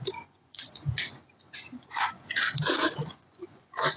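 Close-up chewing and crunching of pani puri: crisp puri shells breaking in the mouth in short, irregular crunches, the loudest about three seconds in.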